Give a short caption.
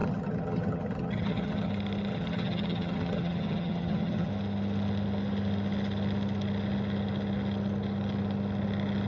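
Pedestal drill motor switching on and running with a steady hum, spinning a motorbike exhaust valve in its chuck.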